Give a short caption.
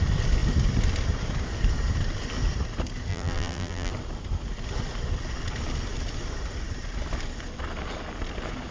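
Wind rushing over the camera microphone and the tyre rumble of a mountain bike riding fast downhill over wooden boardwalk and dirt trail.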